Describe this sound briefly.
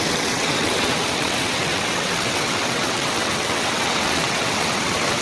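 Fast mountain stream rushing over boulders and a small cascade, a loud, steady sound of white water.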